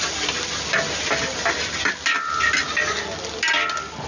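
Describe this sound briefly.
Stir-frying in a wok: a metal spatula scraping and striking the metal wok in quick, uneven strokes over the sizzle of frying food. Several of the strikes ring with a metallic tone.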